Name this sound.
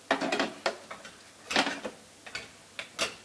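kitchen utensils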